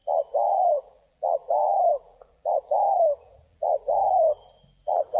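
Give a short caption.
Spotted dove (tekukur) cooing.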